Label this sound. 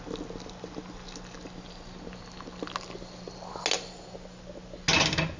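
pouring coffee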